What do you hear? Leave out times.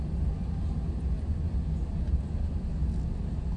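Steady low rumble in the cabin of an Airbus A380 taxiing after landing: the engines at low power and the wheels rolling on the taxiway.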